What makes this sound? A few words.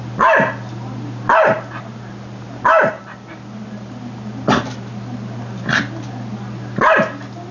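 dog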